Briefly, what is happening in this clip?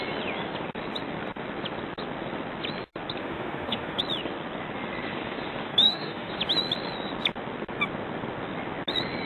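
Short, high bird chirps: many brief downward-slurred notes that come irregularly and at times in quick clusters, over a steady background hiss.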